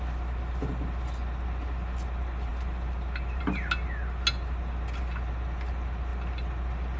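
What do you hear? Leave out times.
Steady low engine rumble.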